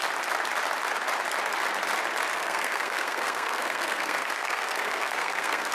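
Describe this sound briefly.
A large congregation applauding, many hands clapping steadily without letting up.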